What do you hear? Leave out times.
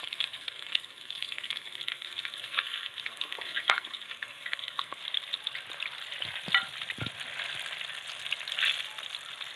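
Chicken keema pakoras deep-frying in hot oil in a steel karahi.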